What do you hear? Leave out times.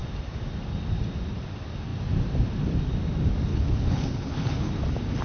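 Wind buffeting the microphone outdoors.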